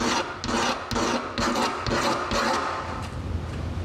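Small hand scraper blade scraping old shellac finish off the wooden panel of a metronome case: about six faint, short scraping strokes, roughly two a second, stopping about three seconds in.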